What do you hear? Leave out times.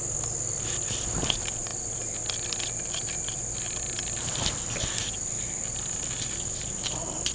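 Crickets chirping in a steady, high-pitched trill, with a few light clicks from hands working on a small rubber wheel.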